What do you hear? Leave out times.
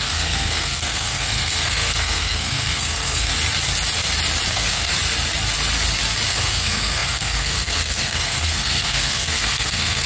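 Shrimp sizzling steadily in a frying pan.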